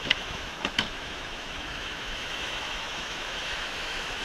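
Small surf washing up the beach around a grounded plastic kayak, with wind buffeting the microphone. A few sharp clicks in the first second, from hands on the kayak's deck fittings.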